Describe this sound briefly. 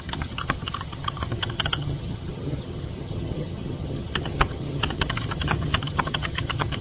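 Fast typing on a computer keyboard over steady rain.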